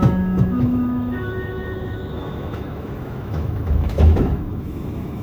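Montreal Metro train's door-closing chime: three notes stepping upward, followed about two seconds later by a heavy thud as the sliding doors shut.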